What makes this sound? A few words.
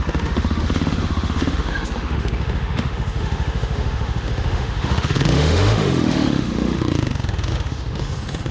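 motorcycle engine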